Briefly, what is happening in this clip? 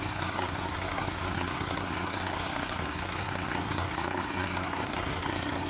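Fire truck's Cummins 6CTA8.3 six-cylinder turbo diesel running steadily, with a strong hiss over the engine hum.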